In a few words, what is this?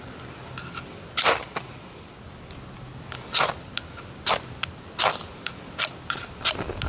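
ferro rod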